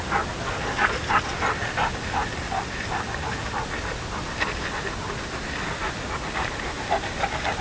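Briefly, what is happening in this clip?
Rapid panting.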